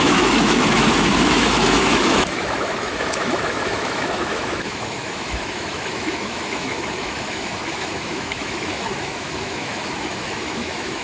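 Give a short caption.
Running water of a stream.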